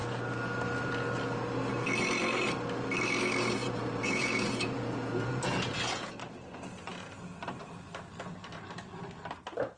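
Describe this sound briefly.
Metal lathe running with a steady hum, broken by three short bursts of fast ticking as the tool cuts the shaft.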